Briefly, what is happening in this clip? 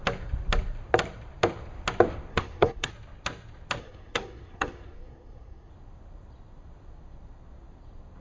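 A mallet repeatedly striking heavy timber, driving a timber-frame joint home.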